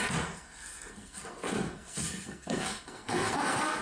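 Coping saw cutting the scribe profile into a timber skirting board, in a handful of short, uneven bursts of strokes with pauses between them.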